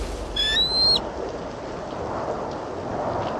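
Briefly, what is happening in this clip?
A bird's high whistled calls.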